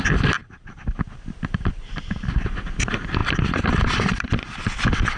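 Irregular knocking, scraping and rustling of a handheld action camera being jostled and carried, dense clicks with a short lull about half a second in.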